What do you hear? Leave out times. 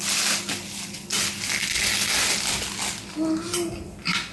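Clear plastic wrapping crinkling and rustling as it is pulled off a water bottle.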